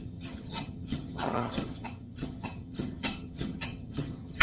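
Chinese cleaver scoring squid on a wooden cutting board: light, even knocks of the blade on the board, about three a second, over a steady low hum. A louder rustle comes near the end.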